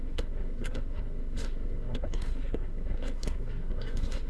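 Steady low hum inside a car, with scattered faint clicks and mouth sounds as a milkshake is sipped through a straw.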